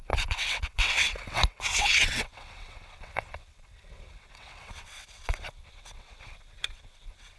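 Scraping, rustling and knocking as a stopped mountain bike is handled on a dirt trail among undergrowth. The sound is loudest and busiest in the first two and a half seconds, then drops to quieter rustles and occasional clicks.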